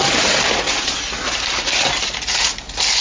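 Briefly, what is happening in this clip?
Enamelware bowls being unwrapped from crinkling paper.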